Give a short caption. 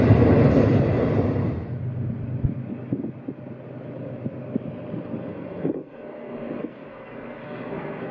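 Intermodal freight cars rolling past close by, a steady clatter of steel wheels on rail.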